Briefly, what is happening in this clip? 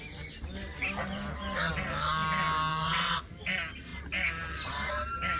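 A flock of geese, Canada geese among them, honking over and over, several birds calling over one another, under a steady low hum.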